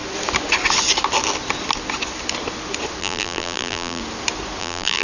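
Clear plastic DVD case and disc being handled by hand: a cluster of light plastic clicks and rustles in the first two and a half seconds, scattered single ticks, and a sharper click near the end.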